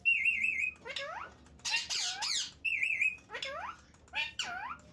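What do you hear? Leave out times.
Ring-necked parakeets calling: loud harsh squawks in rapid bouts, many sliding steeply down in pitch, mixed with a short shrill repeated note.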